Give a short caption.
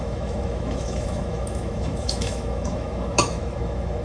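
Light clicks and knocks of kitchen handling over a steady low hum.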